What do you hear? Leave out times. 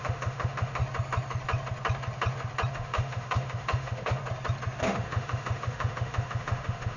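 Single-cylinder diesel engine of a two-wheel hand tractor running steadily with an even, rapid beat as the tractor works through paddy mud.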